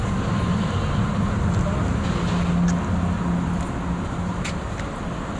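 Steady low hum of motor traffic, swelling slightly about halfway through, with a few faint ticks.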